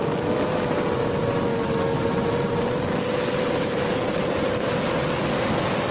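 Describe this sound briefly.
Motors and propellers of a GEPRC Mark4 5-inch 6S FPV quadcopter whining steadily in flight, heard from the onboard camera, with air rushing over the microphone.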